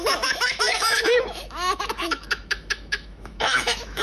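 Babies laughing hard, in quick repeated bursts of high-pitched giggles.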